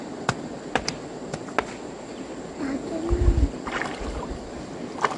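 Stones knocking against stones in shallow stream water: a quick run of sharp clicks, then water sloshing and splashing about halfway through, and one more knock near the end.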